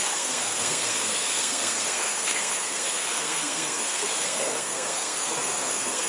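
Spring water pouring steadily from a pipe and splashing into a bucket, under a steady high-pitched insect chorus.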